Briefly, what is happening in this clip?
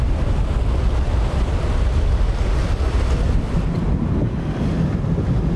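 Strong wind rumbling on the microphone over breaking surf and rough water.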